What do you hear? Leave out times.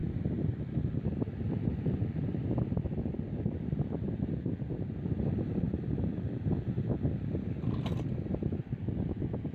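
Steady rumble of moving air buffeting the microphone.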